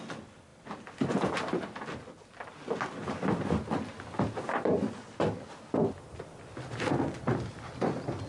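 A steel wheelbarrow loaded with soil rattling and knocking as it is pushed over rough dirt ground, with footsteps. Irregular clunks come one or two a second, and a louder clatter comes near the end.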